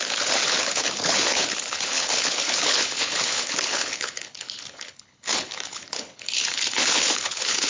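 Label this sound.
plastic bag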